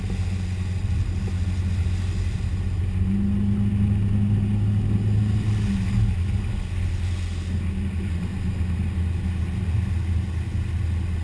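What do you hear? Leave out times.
Motorboat engine running under way, heard from the bow.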